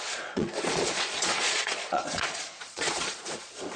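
Large paper plan sheets rustling and crinkling as they are handled and leafed through, with a few short sharp clicks of paper and card against each other.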